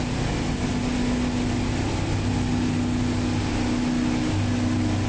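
Sea Ray cruiser's engines running at high speed on a sea trial run, a steady unbroken drone that holds its pitch.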